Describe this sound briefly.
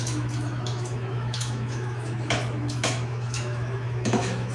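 Spoons and forks clinking and scraping against ceramic bowls and plates as people eat, in scattered light clicks with a couple of longer scrapes. A steady low hum runs underneath.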